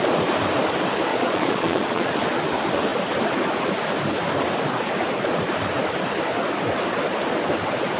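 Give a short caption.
Waterfall rushing steadily, a dense even noise of falling water that slowly grows a little quieter.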